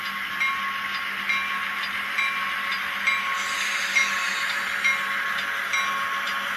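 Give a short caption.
Diesel locomotive sound from an ESU LokSound V5 micro decoder in a Kato N scale F7A, playing through a tiny 11x17 sugar cube speaker while the model runs. The engine sound is steady and thin.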